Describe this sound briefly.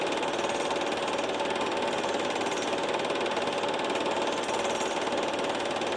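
Cine film projector running steadily: a constant mechanical whir with two steady hum tones.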